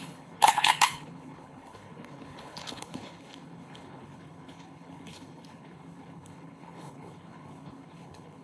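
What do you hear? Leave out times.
Plastic pop tube being stretched and squeezed.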